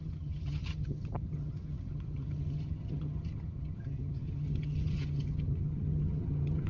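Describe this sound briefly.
Car engine and road rumble heard from inside the cabin while the car is driven on a test course.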